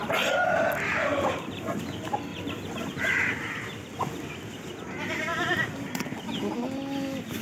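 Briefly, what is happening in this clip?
Short farm-animal calls coming on and off, mixed with brief knocks and scuffs.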